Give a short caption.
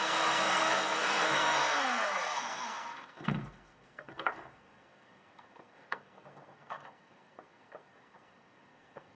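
Small electric drill with a thin bit drilling holes in a wooden button.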